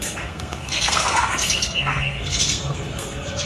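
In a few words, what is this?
birds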